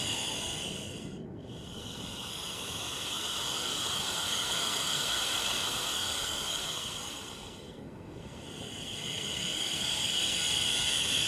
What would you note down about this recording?
Entres les gros rochers de la cote.L'eau s’engouffrant sous les rochers fait siffler une petite cavité dans une crevasse.Mer au lointain. The waves coming through rocks create a weird breathing noise.